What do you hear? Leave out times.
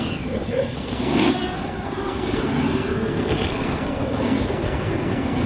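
Supercharged, twin-turbo engine of an Audi burnout car.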